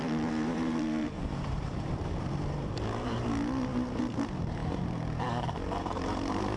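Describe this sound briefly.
Motocross dirt bike engine heard close up from the rider's helmet camera, revving up and down over and over as the rider accelerates, shifts and backs off the throttle.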